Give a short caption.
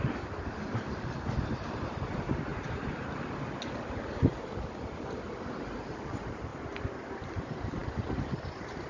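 Street traffic noise, with one motor vehicle passing.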